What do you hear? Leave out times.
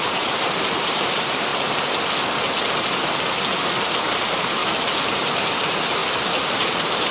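Steady rain: an even hiss of falling drops that holds at one level throughout.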